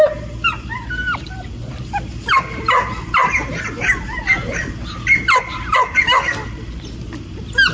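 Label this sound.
dog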